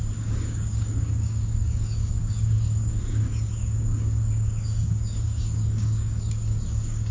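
Many birds chirping in short, falling calls over a steady high-pitched insect drone, with a low steady rumble underneath.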